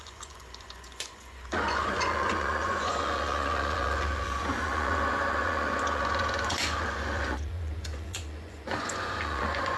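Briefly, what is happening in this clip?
AEG Caffè Silenzio bean-to-cup espresso machine running a brew cycle.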